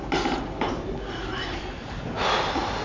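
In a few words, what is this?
breathing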